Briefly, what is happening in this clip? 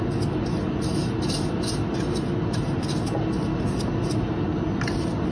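Light scraping and scattered faint taps as ground dried jalapeño powder is knocked and scraped out of the stainless-steel bowl of an electric spice grinder, over a steady low background hum.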